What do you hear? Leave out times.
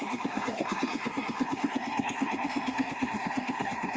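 Engine-driven drum concrete mixer running steadily, the engine beating with a fast, even pulse as the drum turns.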